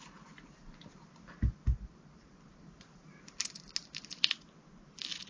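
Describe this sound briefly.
Small handling noises from refilling an RC car's differential with silicone oil.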